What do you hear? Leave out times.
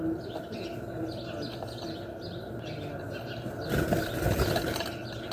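Wild birds feeding at a ledge.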